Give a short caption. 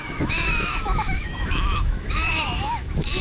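A flock of sheep bleating.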